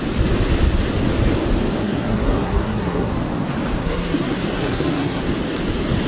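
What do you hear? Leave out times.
Wind buffeting the microphone in uneven gusts, over the steady wash of surf.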